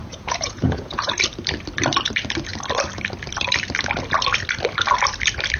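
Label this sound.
bottle cap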